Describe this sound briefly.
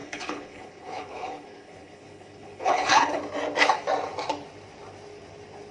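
Metal slotted spoon scraping and knocking against the inside of a pressure cooker as cooked biryani rice is stirred. It comes in a few short bursts.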